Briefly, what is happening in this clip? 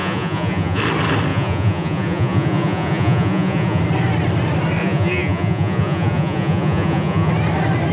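Several demolition derby cars' engines running together in a steady drone.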